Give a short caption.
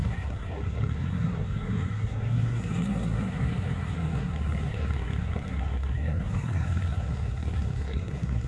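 Rock-crawler buggy's engine running at a low idle while the buggy crawls over a rock ledge.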